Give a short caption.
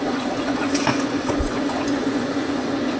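Single-serve pod coffee maker brewing: its pump hums steadily while coffee streams into the mug, with a few sharp ticks along the way.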